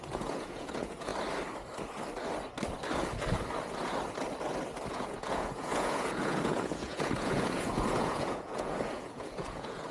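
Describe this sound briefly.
Touring skis sliding and scraping over snow on a descent.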